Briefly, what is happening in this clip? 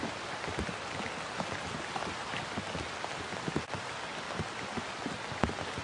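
Steady rain falling on open water and grass: a dense, even hiss dotted with frequent sharp drop ticks.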